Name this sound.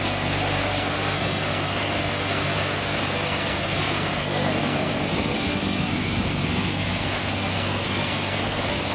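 car wash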